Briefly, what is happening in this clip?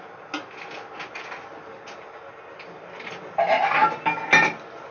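Steel ladle clinking and scraping against a metal cooking pot while fish pieces in masala are gently turned, in irregular clusters of sharp clicks with quieter stretches between.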